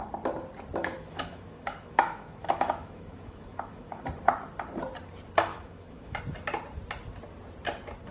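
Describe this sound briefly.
Phillips screwdriver tightening the metal screws that hold a pedestal fan's column to its base.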